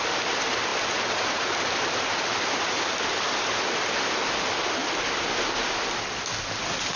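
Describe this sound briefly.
A steady rushing hiss with no clear pitch.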